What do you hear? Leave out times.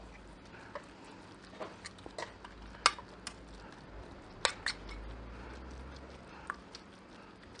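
Spoon and chopsticks clinking against dishes and bowls during a meal: a scattering of sharp, separate clicks.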